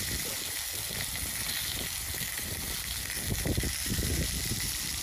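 Lamb chops sizzling in a hot pan, a steady hiss, with a few dull low thumps a little past the middle.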